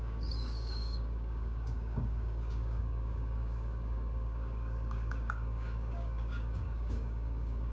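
Steady low rumble, with a brief high-pitched chirp about half a second in and a few faint clicks around five seconds in.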